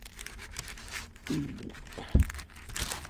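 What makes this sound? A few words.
bread tearing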